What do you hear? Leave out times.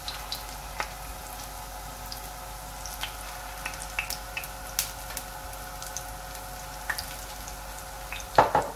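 Gram-flour fritters (phulkiyan) frying in hot oil on a flat iron griddle: a steady sizzle with scattered crackles and pops of spitting oil.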